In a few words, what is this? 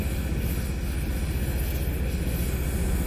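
engine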